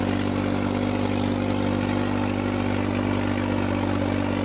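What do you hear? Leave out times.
Modified New Holland tractor's diesel engine running hard at a steady speed under heavy load as it drags a weighted harrow. The engine note holds almost unchanged throughout.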